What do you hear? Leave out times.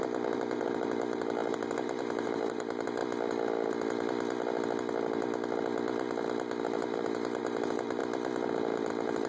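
Jonsered 2091 93 cc two-stroke chainsaw held at full throttle, ripping a pine cant lengthwise in a chainsaw mini mill with low-profile rip chain, running steadily under load.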